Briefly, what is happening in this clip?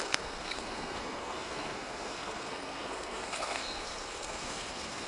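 Steady rush of a shallow river running over stones.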